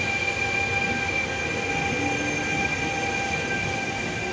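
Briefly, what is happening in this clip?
A Trenitalia E.464 electric locomotive pushing a regional train past at low speed. A steady whine of several tones rides over the rumble of the wheels.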